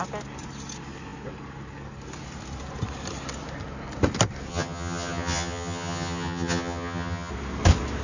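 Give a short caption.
Inside a car cabin.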